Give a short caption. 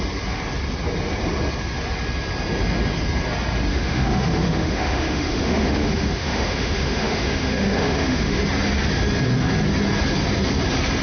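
Steam locomotives 3801 and 3526 double-heading a heritage train as it rolls slowly into the platform.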